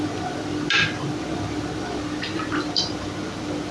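Two light clicks of a spoon against a non-stick kadhai as cooking oil is spooned in, a sharper one about a second in and a fainter one near the end, over a faint low hum.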